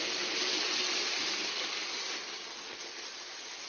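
Brick-built model train, a modified Bluebrixx Koploper, running along plastic track on a tiled floor: a steady rushing rattle of wheels and motor that slowly fades.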